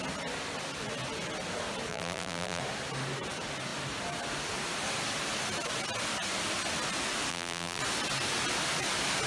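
A steady rushing noise, slowly growing louder.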